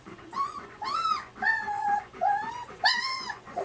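German Shepherd whining in a string of about five high whimpers, some rising and falling, one longer and level, each under a second.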